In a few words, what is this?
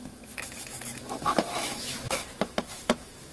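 angle grinder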